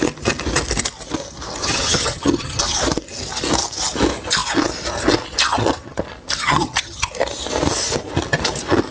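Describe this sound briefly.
Close-miked crunching and chewing of mouthfuls of shaved ice, a rapid, continuous crackle. Now and then a plastic spoon scrapes ice from a bowl made of ice.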